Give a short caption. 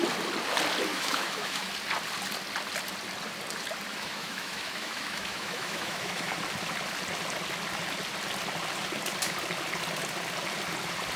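Small waterfall and stream running steadily.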